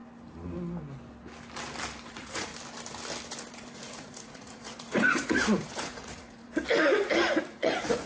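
A woman coughing in fits, a few coughs about four and a half seconds in and a louder run of harder coughs about two seconds later, which she puts down to lettuce tickling her throat. A plastic chip bag crinkles as it is handled.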